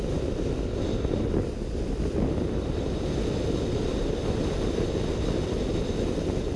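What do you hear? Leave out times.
Steady, loud wind buffeting the microphone of a camera riding on a moving motor scooter.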